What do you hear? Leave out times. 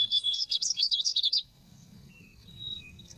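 Canada warbler singing.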